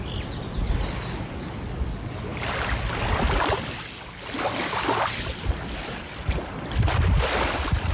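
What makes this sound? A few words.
waves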